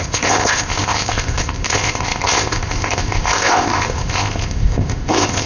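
Foil wrapper of a trading-card pack crinkling in several short bursts as hands squeeze, tear open and peel it back.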